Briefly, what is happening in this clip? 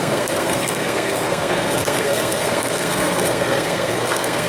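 Razor blade cutting thin plastic covering film along a balsa wood frame edge: light scratching with scattered small ticks as the film is sliced, over a steady hiss.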